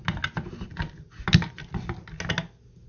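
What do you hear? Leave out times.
A long screwdriver turning the stock bolt home inside the wooden butt of an SMLE Mk III* rifle: a run of irregular metallic clicks and short scrapes.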